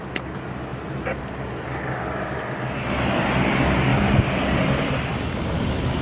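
Jet engine noise of a Boeing 787-9 Dreamliner's twin GEnx turbofans on final approach, growing louder from about two and a half seconds in as the airliner comes near, with a faint high fan whine. A brief thump comes about four seconds in.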